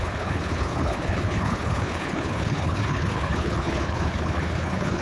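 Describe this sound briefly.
A line of diesel farm tractors driving past one after another, their engines running steadily.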